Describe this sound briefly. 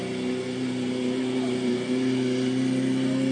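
Lamborghini Aventador LP700-4's V12 engine pulling away at low revs with a steady rumble.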